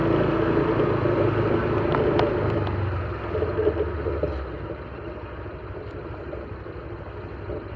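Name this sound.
motorcycle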